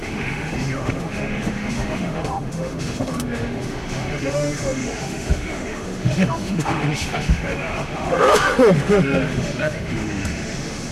Luton Airport, UK
French air traffic controller strike causes chaos at Luton airport.